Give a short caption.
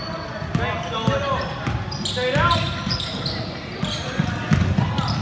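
Game sounds of indoor basketball in a large gym: players' and spectators' voices calling out, a few sneaker squeaks on the hardwood, and the ball bouncing.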